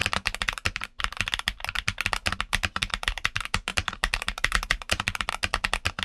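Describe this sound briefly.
Fast continuous typing on a modded Redragon K617 60% mechanical keyboard with KBDcraft S² Engine linear switches and Cherry-profile Denim doubleshot ABS keycaps: a dense run of keystrokes with only a few very short pauses.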